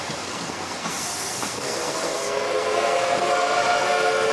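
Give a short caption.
Blue 14-series passenger coaches of a steam-hauled train rolling past on the rails.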